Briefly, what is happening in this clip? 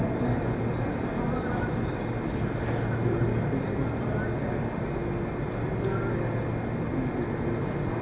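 Steady low hum of a large indoor hall's ventilation, with faint indistinct voices of people talking at a distance.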